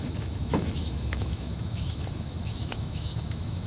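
A hand screwdriver turning a screw into a plastic ice chest hinge and lid, giving a few light clicks and creaks, one near the start, one about halfway and one near the end, over a steady high background hiss.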